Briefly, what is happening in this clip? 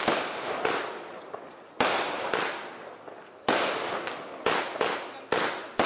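Aerial fireworks shells bursting in quick succession.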